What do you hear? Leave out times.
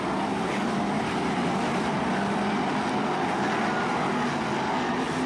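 Several BriSCA F1 stock car V8 engines racing together, overlapping, their pitch repeatedly rising and falling as the cars accelerate and back off around the oval.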